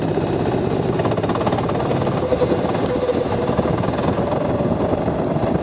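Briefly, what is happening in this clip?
Go-kart engine running hard on track, its pitch rising as the kart gathers speed and dropping back into the corners, under a dense rush of wind and road noise.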